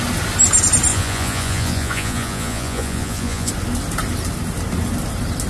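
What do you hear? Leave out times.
Garden sprinkler spray hissing steadily, with short high bird chirps scattered through.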